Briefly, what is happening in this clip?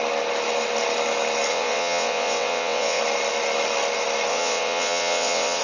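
Turning tool cutting a spinning walnut bowl on a Grizzly wood lathe.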